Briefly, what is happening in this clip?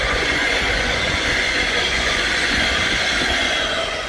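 DB Class 245 diesel-electric locomotive hauling a double-deck regional train past.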